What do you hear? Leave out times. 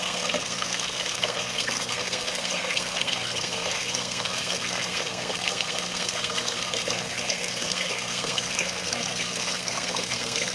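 Garden water fountain running: a steady trickle and splash of water falling over a faux-rock cascade, with a faint low steady hum underneath.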